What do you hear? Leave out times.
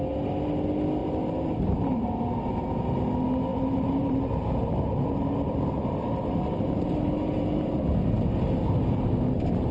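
BMW Z4 engine heard from inside the cabin at speed, with road noise beneath. The engine note climbs with the revs and drops back at gear changes, several times.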